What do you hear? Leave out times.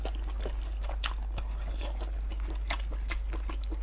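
Close-miked eating of noodles: slurping, chewing and wet mouth smacks come in short bursts with many small clicks in between, over a steady low hum.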